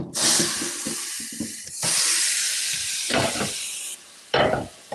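Water from the kitchen tap running hard into a frying pan in the sink: a loud hiss in two stretches that stops about four seconds in, with the pan knocking against the sink. Then two metal clunks as the pan is set down on the gas stove's grate.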